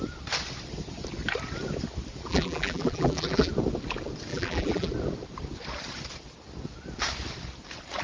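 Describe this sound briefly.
A hand sloshing and splashing in a shallow muddy water hole, with dry reeds crackling and rustling and wind buffeting the microphone.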